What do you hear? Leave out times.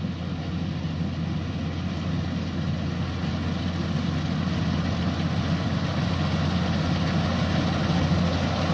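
Kubota DC-105X combine harvester running steadily while cutting rice: a constant engine hum under the noise of its threshing machinery.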